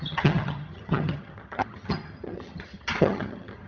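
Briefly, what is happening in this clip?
Table tennis rally: a celluloid-type ball clicking sharply off the bats and table in quick exchanges, with a few short high squeaks.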